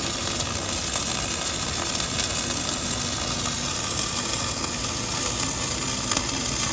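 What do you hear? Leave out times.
Steady crackling sizzle of a wire-fed (MIG/MAG) welding arc from an EWM automatic pipe-welding system, laying a bead around a steel pipe.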